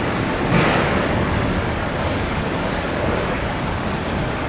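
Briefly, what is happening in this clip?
Steady city road traffic: cars and vans in slow, congested traffic, engines running and tyres on asphalt.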